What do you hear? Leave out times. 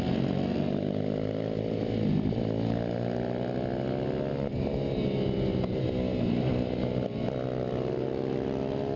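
Pit bike's single-cylinder four-stroke engine ridden hard, revs repeatedly climbing and dropping through gear changes and corners, with brief dips in pitch as the throttle is shut.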